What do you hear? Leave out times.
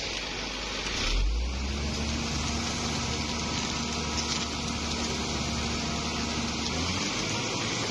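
Concrete mixer truck's engine running steadily while its drum turns and discharges concrete down the chute.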